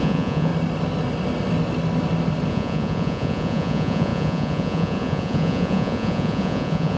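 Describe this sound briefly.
2015 Caterpillar 416F backhoe loader's diesel engine running steadily at raised speed.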